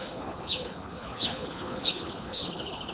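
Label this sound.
bird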